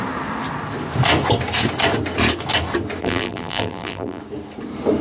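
A quick run of short, sharp rasping scrapes, about a dozen over three seconds, from a hand working the linkage on the side of a 1936 Stover CT-2 engine while getting it ready to start.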